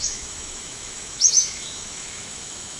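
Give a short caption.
Wet forest ambience.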